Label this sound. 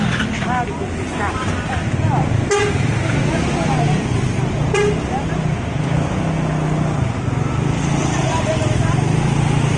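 bus engine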